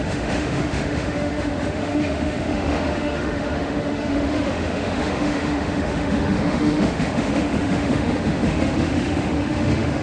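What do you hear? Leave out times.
Freight train of autorack cars rolling past, wheels clacking over the rail joints with a steady hum.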